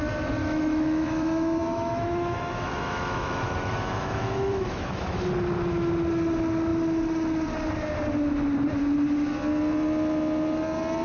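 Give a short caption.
1000cc sportbike engine at high revs under sustained hard riding on a race track. The pitch holds high and dips and climbs again several times as the rider rolls off and gets back on the throttle through corners.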